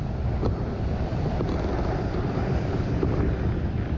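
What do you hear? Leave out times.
Wind rushing over the microphone of a camera mounted on a hang glider's wing in flight: a steady, low buffeting.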